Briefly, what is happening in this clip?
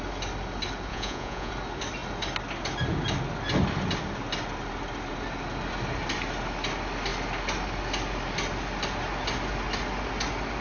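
Heavy diesel trucks moving slowly on a dirt road.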